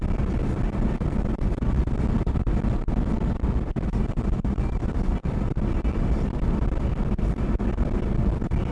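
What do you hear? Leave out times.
Loud, steady low rumble of a car cruising at highway speed, heard from inside the cabin: tyre and road noise with wind and engine drone.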